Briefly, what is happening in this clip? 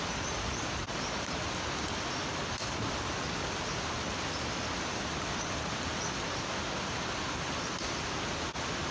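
Steady, even hiss of falling water.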